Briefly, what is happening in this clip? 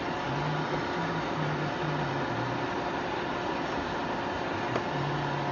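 Milling machine running through a roughing cut in Ampco 18 wear bronze.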